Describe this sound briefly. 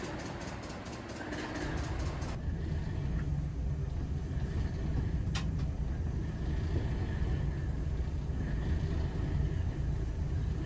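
English Electric 4SRKT four-cylinder diesel engine of a Class 450 'Thumper' DEMU running with a deep low throb.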